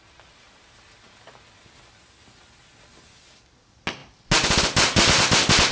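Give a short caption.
Mini Commandos small firecrackers going off: a faint hiss.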